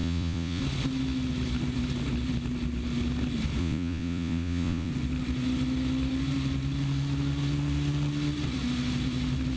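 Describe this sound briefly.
Honda Civic rally car's four-cylinder engine running hard at speed. Its pitch drops and climbs back several times as it shifts through the gears, under a constant rush of road and wind noise.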